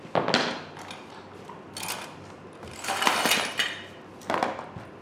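A hammer and a plastic bag of small metal flat-pack fittings clinking and rattling as they are set down on the floor, in about four short bursts, the longest about three seconds in.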